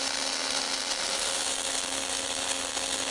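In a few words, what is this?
welding arc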